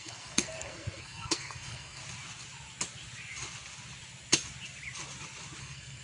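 A large knife chopping at ginger plants and soil: five sharp, separate strikes at uneven intervals, the loudest about four seconds in.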